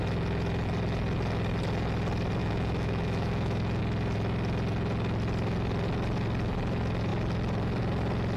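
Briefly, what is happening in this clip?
A car driving at steady speed: an even engine hum and road noise that hold constant, with no change in pitch.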